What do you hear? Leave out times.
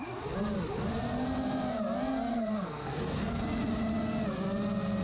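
FPV quadcopter's four iFlight CyberXing 1777KV brushless motors and PBnJ props whining, heard from the GoPro on the quad itself; the pitch holds mostly steady but dips and comes back a few times as the throttle changes.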